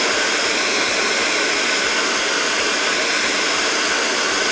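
Handheld hair dryer running at a steady, loud rush of air while blow-drying hair over a round brush. It cuts off suddenly at the very end.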